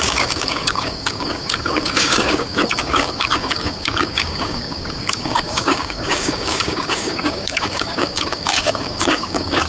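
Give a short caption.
Close-up eating sounds: irregular chewing, crunching and mouth smacks, many sharp clicks throughout. Beneath them runs a steady high buzz of insects.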